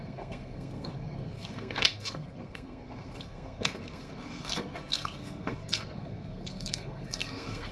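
Close-up eating sounds: wet chewing and lip smacks over a mouthful of rice, egg and tofu, with fingers squishing rice against the plate. Short irregular smacks about once a second, the sharpest about two seconds in.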